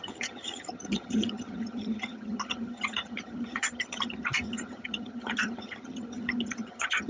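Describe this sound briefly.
Close-miked chewing of chocolate: wet mouth clicks and smacks at irregular intervals, over a steady low hum.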